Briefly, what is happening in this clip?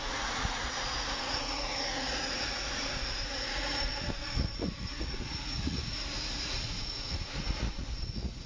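Hexacopter's six 1000 kV brushless outrunner motors spinning three-blade 8×4.5 propellers: a steady high whine whose pitch rises and falls as the throttle changes during a low hover, with a low rumble underneath.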